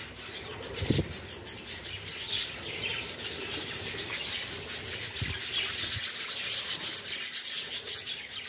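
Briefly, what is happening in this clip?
Flock of budgerigars chattering and twittering continuously. A few soft wing flaps sound close by.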